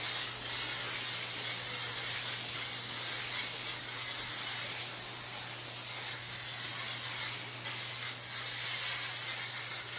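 Aerosol can of retouching varnish spraying a steady hiss as it is swept back and forth over a painted canvas, with a short break just at the start.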